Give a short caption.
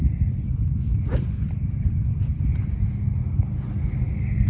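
Steady low rumble of wind buffeting the microphone.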